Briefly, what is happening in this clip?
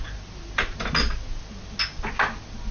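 Glass perfume bottles clinking and knocking as they are handled: irregular light clicks, a few with a short ring.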